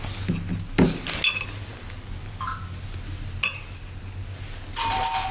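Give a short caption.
A fork clinks and scrapes on a plate of pasta as it is eaten, with several sharp clinks.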